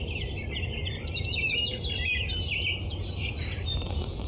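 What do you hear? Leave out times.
Early-morning dawn chorus: many songbirds singing at once, a dense, continuous mix of overlapping chirps and trills, over a steady low background rumble.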